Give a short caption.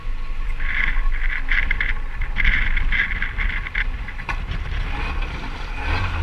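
Outboard motor driving a small open fishing boat, with water hissing and splashing along the hull.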